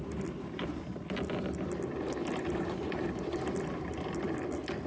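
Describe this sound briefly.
Wheeled cart rolling over pavement: a steady rumble from the wheels with irregular clicks and rattles throughout.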